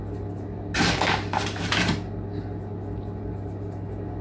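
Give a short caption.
A steady low hum.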